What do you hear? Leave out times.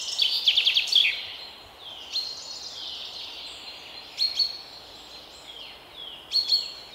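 Birds chirping and calling in short bursts of quick, falling chirps.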